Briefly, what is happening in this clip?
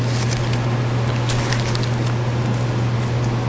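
A loud steady low hum runs throughout. Over it, a few faint light clicks come from a steel piston ring being worked by hand around into its groove on a small-engine piston.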